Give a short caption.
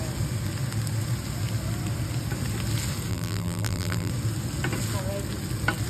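Ground beef with onions and red peppers sizzling in a white frying pan as it is stirred with a wooden spatula, with light scraping and clicks of the spatula on the pan.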